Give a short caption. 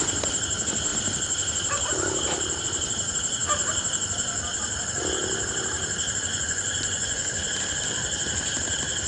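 Steady night chorus of crickets chirring, a continuous high trill, with a few faint soft rustles as a bag and phone are handled.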